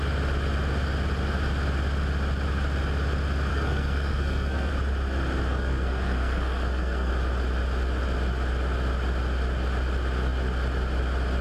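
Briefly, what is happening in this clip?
Bush plane's piston engine and propeller droning steadily inside the cockpit in flight.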